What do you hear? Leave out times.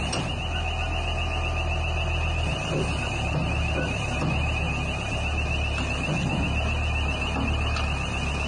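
Diesel engine of a tracked mobile screening plant running steadily as the machine crawls off a lowbed trailer.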